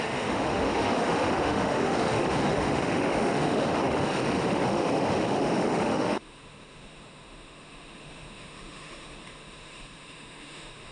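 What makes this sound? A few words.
white water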